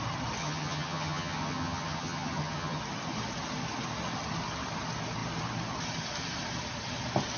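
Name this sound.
frying oil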